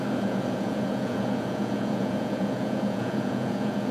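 Steady mechanical hum with fan-like hiss from an idling refrigerated drinks vending machine, its cooling fan and compressor running.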